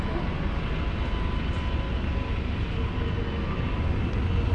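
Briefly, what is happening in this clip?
Busy city street traffic: a steady low rumble of engines and tyres.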